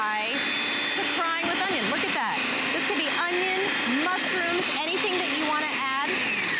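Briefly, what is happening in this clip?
Electric motor of a NutriBullet Veggie Bullet food slicer running with a steady hum while its slicing blade cuts bell peppers and onion into strips.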